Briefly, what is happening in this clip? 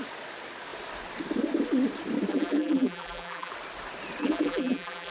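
Feral rock pigeons cooing.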